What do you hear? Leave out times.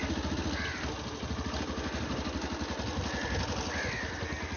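Motorcycle engine running as the bike is ridden, a steady even putter.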